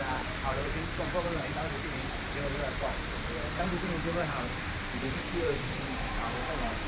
Longshan Temple, Taipei City - To enter the temple